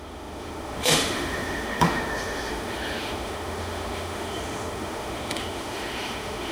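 Old Hoyt compound bow, shot without a sight and released with the fingers: the string lets go with a sharp snap about a second in, followed by a fainter knock about a second later.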